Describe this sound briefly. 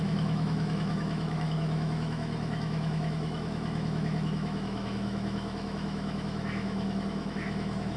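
Small motorboat's engine running steadily, a low even hum.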